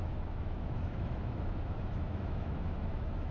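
Steady road noise of a moving car heard from inside the cabin: tyres and engine, mostly low-pitched, with a faint tick near the end.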